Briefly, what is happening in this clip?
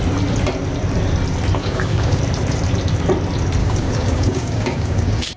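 Beef curry gravy bubbling and sizzling in a nonstick pan while a spatula stirs through the meat, with small scrapes and clicks against the pan.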